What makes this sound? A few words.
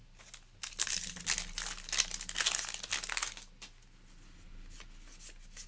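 card pack wrapper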